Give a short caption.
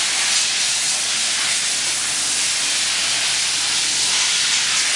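Compressed air hissing from a blow nozzle on an air hose, a steady hiss that swells now and then, drying freshly gold-coated parts on their racks.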